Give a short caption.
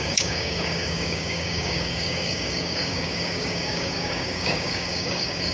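Brown-chested jungle flycatcher calling.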